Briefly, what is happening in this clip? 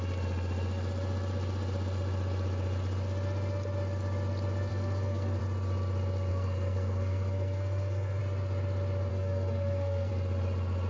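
Tractor diesel engine running steadily under load as it pulls a mounted disc plough through the soil, a constant deep hum.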